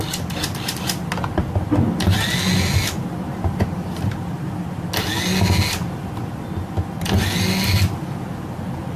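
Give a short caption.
Clicks and knocks of a Panasonic UX90 camcorder being handled and its strap undone on a workbench.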